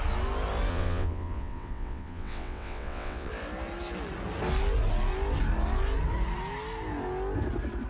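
Dodge Challenger muscle car doing a burnout and donuts: the engine revs under a deep rumble while the tyres squeal in a wavering pitch. It is loudest about halfway through.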